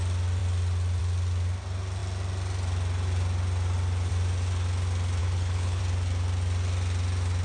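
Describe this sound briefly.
Side lifter's engine running steadily at a constant speed while the lifting arm works.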